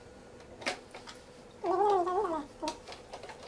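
A few sharp plastic clicks from filter cartridges and fittings being handled, then a short wavering cry about one and a half seconds in, the loudest sound.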